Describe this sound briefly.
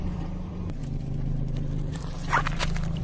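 Car engine running low and steady as its tyre crushes small soft and crunchy objects on asphalt.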